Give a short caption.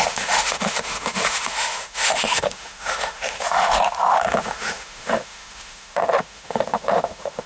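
Irregular small clicks, taps and light metallic clatter from handling the air rifle and its slugs at the shooting bench, with a few short rustles.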